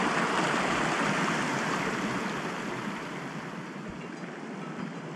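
Rushing mountain stream, a steady hiss of water that fades down over the middle of the clip and stays softer after.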